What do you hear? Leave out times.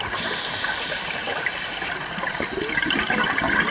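Scuba regulator breathing underwater.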